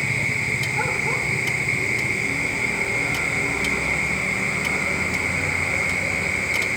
Soundscapes > Nature
Night Crickets in Alleyway – Nature Ambience
Night ambient recording from a narrow alley in Goa, India. Crickets create a steady, immersive natural soundscape. Calm, quiet, and perfect for nighttime scenes in rural or tropical settings.
ambience, field-recording